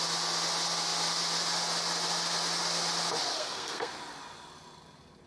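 Hoover Dustette vacuum cleaner's brushed motor with its fan, freshly rebuilt with new carbon brushes, running bare at about 16,500 rpm with a smooth, steady whine and hum, a sign of a healthy armature. A little over halfway through it is switched off with a click, and it winds down and fades out over the last two seconds.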